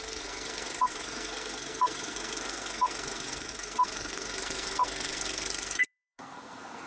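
Film countdown-leader beeps: five short beeps of the same pitch, one a second, then a single higher beep. They sound over a steady mechanical running noise, and everything cuts off suddenly right after the last beep.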